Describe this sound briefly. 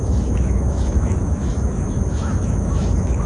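A cat licking its fur while grooming, heard as faint, irregular wet licking clicks, over a steady low rumble and a steady high whine.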